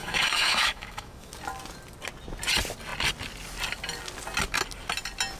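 Woody mulch compost being dug and tossed aside: a run of short, coarse scrapes and rustles, the longest about half a second in and several more in the second half.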